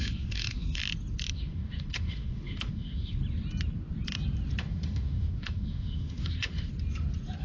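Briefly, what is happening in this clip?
Baitcasting reel clicking as its drag and brake are set by hand.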